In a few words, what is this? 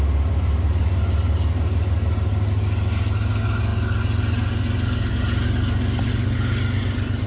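diesel locomotive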